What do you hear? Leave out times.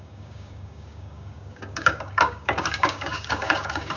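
Metal spoon stirring a sattu drink in a stainless steel pot.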